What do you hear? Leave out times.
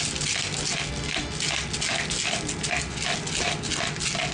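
Pepper grinder being twisted to grind black peppercorns.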